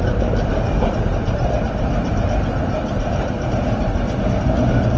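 Pickup truck engine running at low speed, a steady low sound as the truck rolls slowly through a parking lot.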